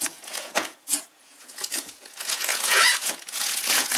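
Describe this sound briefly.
Plastic packing wrap crinkling and rustling in irregular bursts as hands rummage in a cardboard box and lift out a wrapped item.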